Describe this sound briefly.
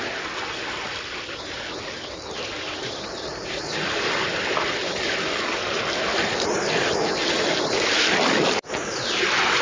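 Small waves in shallow sea water sloshing and washing over a phone held at the water's surface. The water sound swells into several louder splashing surges.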